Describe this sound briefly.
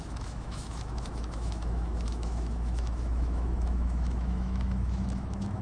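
Low, steady rumble of a car heard from inside the cabin.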